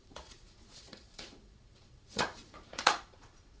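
Tarot cards handled and shuffled by hand: a few sharp card snaps and taps. The two loudest come about two and a half and three seconds in, with soft handling noise between.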